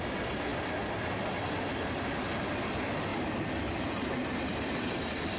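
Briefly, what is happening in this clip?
Manifest freight train's cars (tank cars, boxcars, centerbeam flatcars) rolling past at close range: a steady rumble and clatter of steel wheels on the rails.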